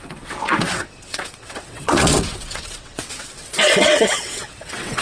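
A sudden crash about two seconds in, then a short shout about four seconds in.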